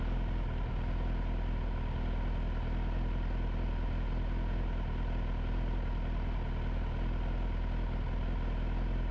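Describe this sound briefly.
Kawasaki Z900 inline-four motorcycle engine idling steadily at a standstill on its freshly flashed ECU.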